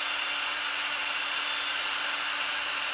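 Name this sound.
cordless drill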